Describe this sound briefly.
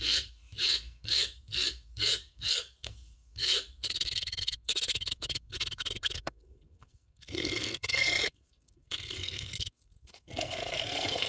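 Coarse side of a metal file rasping across the edge of a Victorinox Huntsman's small steel blade.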